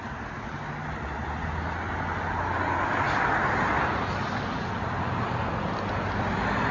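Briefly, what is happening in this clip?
Road traffic on a busy city street: cars and other vehicles passing one after another with a low engine hum and tyre noise.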